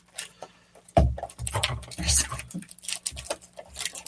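Fingernails picking and scratching at the plastic shrink-wrap on a small cardboard box, giving scattered faint crinkles and ticks. A soft knock comes about a second in.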